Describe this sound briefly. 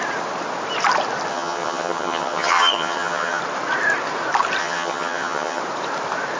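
Scattered short bird calls over a steady rushing background.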